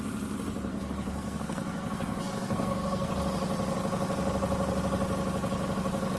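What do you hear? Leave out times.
Mercury outboard motor running steadily at trolling speed.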